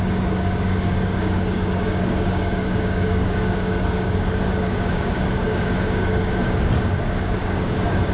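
Truck engine running steadily at cruising speed, heard inside the cab as a constant low hum mixed with road and wind noise.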